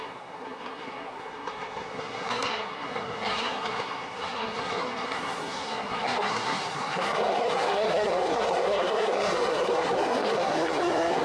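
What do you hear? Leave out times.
A JR E233-7000 series electric commuter train passing close by, its wheels clattering over rail joints and points.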